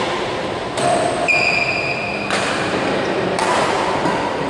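Badminton rally: a shuttlecock struck sharply by rackets about once a second, five hits in all, with a short high squeak of a shoe on the wooden court about one and a half seconds in.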